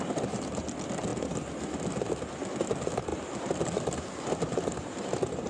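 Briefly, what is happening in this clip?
Gauge 1 model train running along the garden railway track with a dense, rapid clatter.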